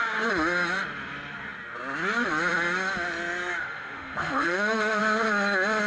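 Yamaha YZ85 two-stroke dirt bike engine heard from the rider's helmet, revving up three times as the throttle opens and falling back in pitch between each.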